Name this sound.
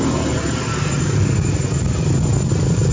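engine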